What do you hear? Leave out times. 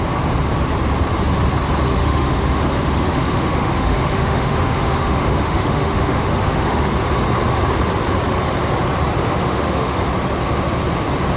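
Scania P450 tractor unit's 13-litre six-cylinder Euro 6 diesel engine idling steadily.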